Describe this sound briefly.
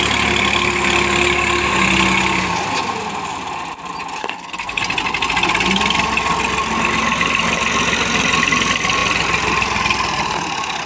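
Diesel tractor engine running steadily.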